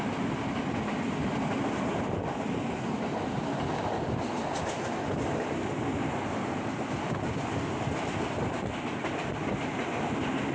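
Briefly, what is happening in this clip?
Passenger train running at speed, heard from aboard: the steady noise of the wheels on the rails, with a dense, irregular rattle and clatter.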